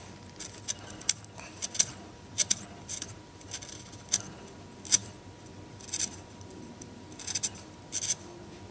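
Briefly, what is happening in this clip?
A hand chisel paring wood: dozens of short, irregular scraping cuts as its blade, held flat against a steel 1-2-3 block used as a paring guide, shaves the sides of the dovetail sockets down to the floor.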